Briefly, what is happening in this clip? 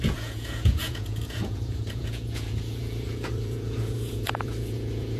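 Handling noise of trading cards in plastic sleeve pages: scattered light clicks.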